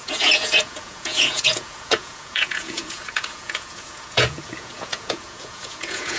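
Paper and card being handled as a glued sheet of wood-look paper is laid into a card and pressed down: short rustles and rubbing, scattered light taps, and one sharper knock past the middle.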